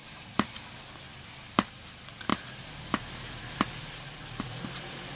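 Short sharp plastic clicks and taps, about seven at irregular spacing, as a hot knife tip is pressed and worked against a plastic fender duct, over a faint steady low hum.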